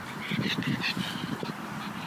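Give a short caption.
A pug breathing and sniffing close to the phone.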